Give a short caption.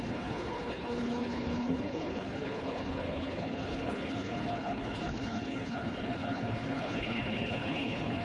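Steady rumble and hum of a high-speed electric train standing at an underground station platform.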